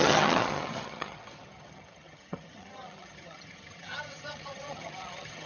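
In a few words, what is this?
machine gun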